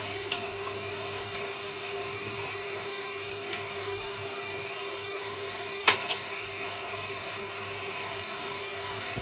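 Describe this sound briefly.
A steady machine-like hum with one held tone, broken by a few short clicks.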